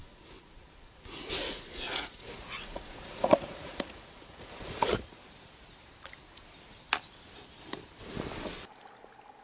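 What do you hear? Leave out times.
Hands working close to the microphone while pressing a dough pellet onto a small fishing hook, heard as scattered short rustles and clicks over a steady outdoor background.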